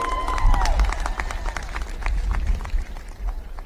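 A crowd clapping, with many separate irregular claps, over a steady low rumble. The PA echo of the last spoken word fades out in the first second.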